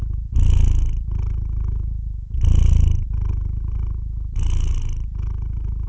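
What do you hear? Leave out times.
Sleeping calico cat purring steadily.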